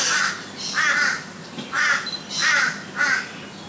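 A bird cawing outside, a series of about five harsh caws under a second apart.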